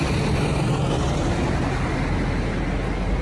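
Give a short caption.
Road traffic.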